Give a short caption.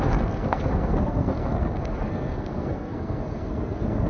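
Heavy wind noise on the microphone, a steady low rumble.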